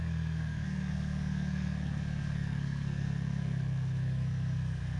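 A 2007 Pontiac G6's 2.4-litre Ecotec inline-four idling steadily just after start-up, on newly fitted coil packs. The idle eases down a little near the end.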